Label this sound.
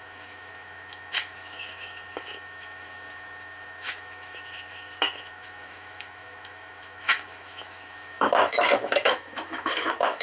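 marking tools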